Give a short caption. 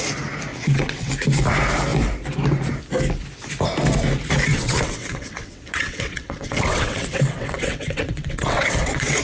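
Thin punchboard cardboard pieces being handled and pushed into slots, giving faint irregular scraping, rubbing and small clicks.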